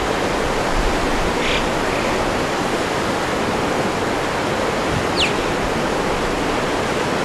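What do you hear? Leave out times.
Steady rushing noise of running water.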